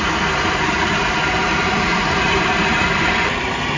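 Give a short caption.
A fishing boat's engine running steadily.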